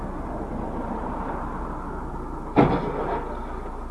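Steady vehicle and road noise picked up by a dashcam, with one sharp thump about two and a half seconds in that is the loudest sound and dies away within half a second.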